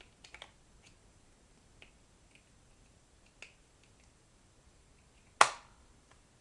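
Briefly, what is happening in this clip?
Plastic clicks and rattles of a Garmin Legend handheld GPS being handled while its battery cover is off, with AA batteries in the compartment. The clicks are scattered and irregular, thickest early on.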